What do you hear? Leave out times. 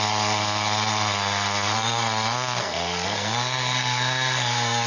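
Chinese-made two-stroke chainsaw running at high revs while cutting mahogany wood.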